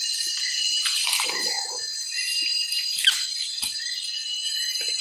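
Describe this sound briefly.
Steady high-pitched drone of forest insects, crickets or cicadas.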